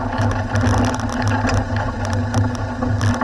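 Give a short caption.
Four-wheel-drive vehicle's engine running steadily at low speed, with frequent knocks and rattles as it drives over a rough, rocky gravel track.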